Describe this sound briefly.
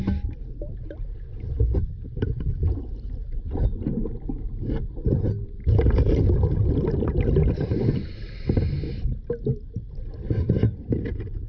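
Water sloshing and gurgling around a camera held at and below the waterline: a muffled, uneven low rumble broken by short splashy bursts several times.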